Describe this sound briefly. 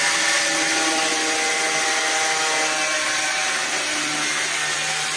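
Angle grinder with a thin cutting disc running and cutting through a white plastic sheet: a loud, steady whine with a hiss.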